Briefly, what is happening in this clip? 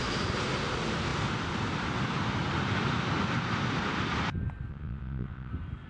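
C-17 Globemaster III's four turbofan engines: a loud, steady roar as it lands and rolls out on a dirt strip.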